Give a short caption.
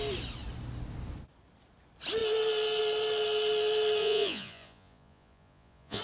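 Servo driving the morphing winglet's worm-and-worm-gear mechanism, swinging the winglet between open and closed.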